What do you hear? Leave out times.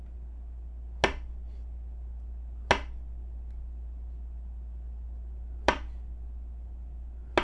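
Chef's knife slicing a ripe, peeled avocado thinly on a wooden cutting board.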